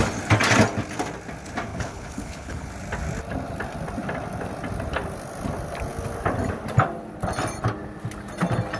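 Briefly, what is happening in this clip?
Caterpillar E120B hydraulic excavator's diesel engine running steadily as the bucket digs through brush and roots.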